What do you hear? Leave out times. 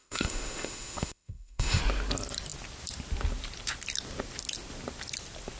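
Close-miked eating and handling sounds.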